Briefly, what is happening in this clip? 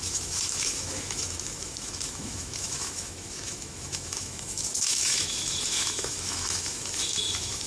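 Pieces of reformed gym chalk crushed and crumbled by hand into loose chalk powder: crunchy, gritty crumbling, with about four louder crunches as chunks break apart.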